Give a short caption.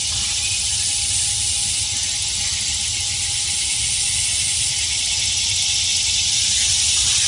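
Steady background hiss with a low rumble and a faint constant hum.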